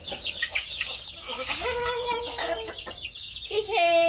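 Young chickens peeping in a rapid stream of short, high, falling chirps. A longer, lower call comes about two seconds in, and a louder held call comes near the end.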